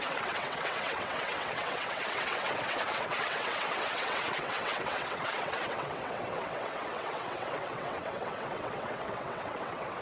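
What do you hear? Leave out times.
Loud, steady engine and road-and-wind noise from vehicles driving at speed in an auto rickshaw race.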